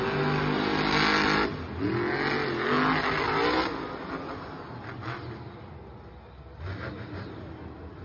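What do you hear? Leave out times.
Monster trucks' supercharged V8 engines revving hard over and over, the pitch rising and falling.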